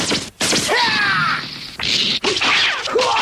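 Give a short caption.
Arrows striking home with a series of sharp thwacks, and men crying out in pain as they are hit: several yells with falling, wavering pitch between the impacts.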